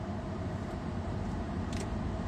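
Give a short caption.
Steady low rumble of a car heard from inside its cabin, with a faint steady hum throughout.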